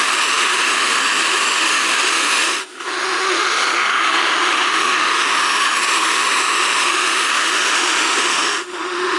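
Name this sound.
hot spring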